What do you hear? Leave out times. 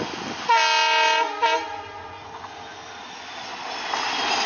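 Twin WDP4D diesel locomotives coupled together running light.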